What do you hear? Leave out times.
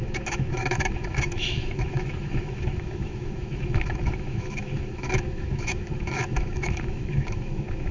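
Wind buffeting the microphone of a camera mounted on a moving bicycle, with rumble from the tyres on the paved path, steady throughout. Occasional light clicks and rattles from the bike run through it.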